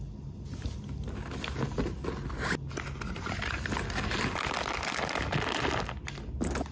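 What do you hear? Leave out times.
Rustling and crinkling of a nylon backpack and its packing pouches as they are handled and packed, coming in two long stretches with a brief lull between.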